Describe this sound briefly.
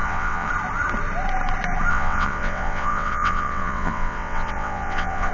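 Emergency siren sounding in a fast warbling yelp.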